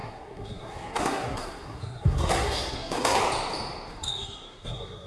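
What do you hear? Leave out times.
A squash rally in an echoing court.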